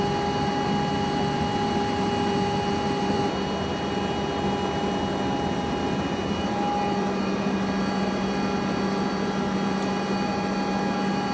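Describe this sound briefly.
MV-22 Osprey tiltrotor's turboshaft engines and proprotors running.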